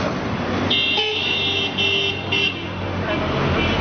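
Vehicle horn honking about a second in: one long blast followed by two short ones, over the steady low rumble of street traffic.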